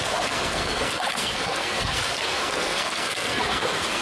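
Sea water lapping and splashing around a sea kayak's hull, with scattered short calls from a seabird colony on the cliffs above.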